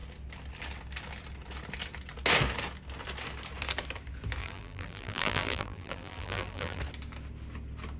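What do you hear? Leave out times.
Kitchen sink work with raw shrimp: scattered knocks and rattles of handling in a plastic bowl.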